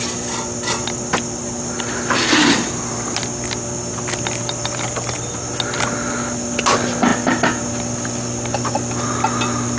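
Insects chirring steadily in a high, even drone, over a faint low steady hum, with scattered light clicks and taps, a few of them close together about six and a half seconds in.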